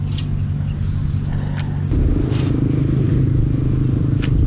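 A motor vehicle engine runs steadily nearby as a low hum, growing louder about one and a half seconds in. A few light clicks sound over it.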